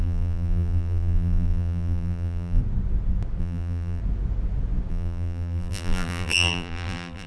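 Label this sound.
hum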